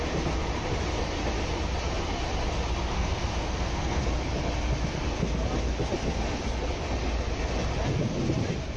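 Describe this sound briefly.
Passenger train running at speed, heard from inside a coach at an open door or window: a steady rumble and clatter of the wheels on the rails.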